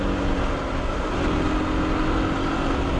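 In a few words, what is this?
motorcycle engine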